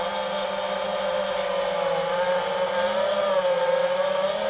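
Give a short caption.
FPV racing quadcopter's motors and propellers whining at a steady, slightly wavering pitch as it flies low.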